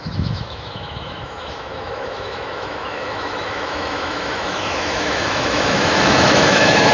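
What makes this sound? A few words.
freight train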